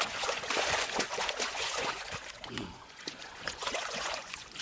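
A payara (vampire fish) thrashing at the water's surface as it is scooped into a landing net, a rapid run of splashes that is heaviest in the first two seconds.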